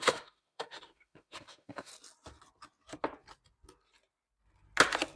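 Cardboard filter box being opened by hand: a run of short scrapes, taps and rustles as the box is tipped and worked open, with a louder burst of rustling about five seconds in.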